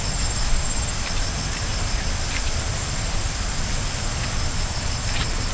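Insects chirring steadily in a high pitch, one layer pulsing fast, with a couple of footsteps on a dirt path near the start and end.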